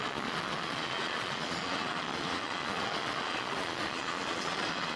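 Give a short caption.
Florida East Coast Railway freight train's cars rolling past in a steady rumble of steel wheels on rail, with faint clicks and a few short, high wheel squeals now and then.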